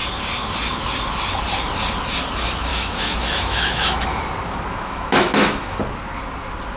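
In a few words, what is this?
sharpening stone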